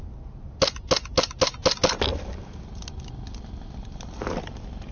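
Airsoft gun firing six sharp, loud snaps in quick succession, about four a second, then stopping. A brief rustle follows near the end.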